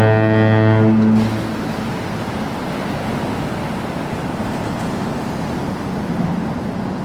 Soundscapes > Urban
The Golden Gate Bridge fog horn blowing to notify ships coming in and out of the San Francisco Bay. The ships are blowing horns as well. The waves are crashing along the shore and in the distance cars can be occasionally heard as they cross the bridge.
horn, waves, ambience, fog, fog-horn, boat